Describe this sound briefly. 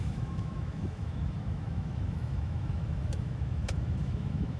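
Heavy knife chopping into the tough husk of a toddy palm fruit held in the hand: a dozen or so sharp strikes at irregular intervals, over a steady low rumble of street traffic.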